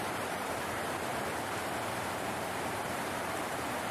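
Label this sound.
river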